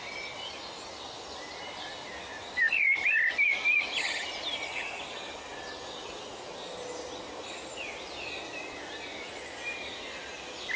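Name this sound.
bird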